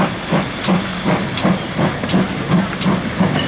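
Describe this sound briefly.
GWR Hall class 4-6-0 steam locomotive No. 4920 pulling away from a station with its train.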